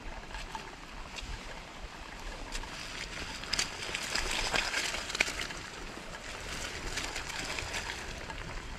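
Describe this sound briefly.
Rain falling with water running and sloshing.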